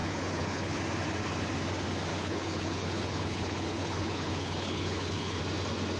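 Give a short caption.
Kubota DC-35 rice combine harvester's diesel engine running at a steady speed close by, a constant low hum that neither rises nor falls.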